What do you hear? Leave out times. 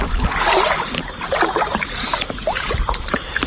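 A small smallmouth bass splashing and thrashing at the water's surface as it is reeled in on a spinning rod, in irregular sloshes and spatters.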